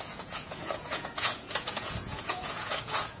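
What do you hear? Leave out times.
Brush scrubbing a bicycle chain and cassette sprockets in a metal tin of cleaning fluid.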